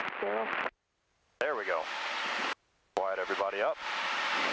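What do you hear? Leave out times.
Indistinct speech over an aircraft headset intercom, cutting in and out as the squelch opens and closes.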